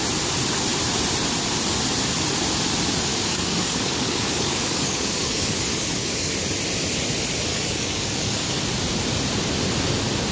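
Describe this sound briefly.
Waterfall rushing.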